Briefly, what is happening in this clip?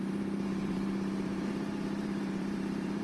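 Outrigger boat's engine running steadily under way, a loud drone holding one pitch throughout.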